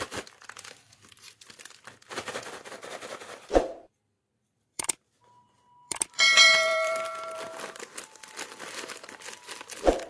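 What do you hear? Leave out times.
Crinkly foil snack packets being handled and rustled.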